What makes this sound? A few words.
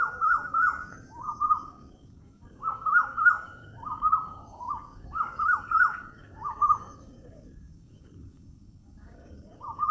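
bird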